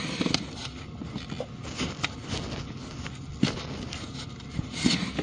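Hands working the boots onto a snowmobile engine from behind: scattered scraping and rubbing, with a few sharper knocks.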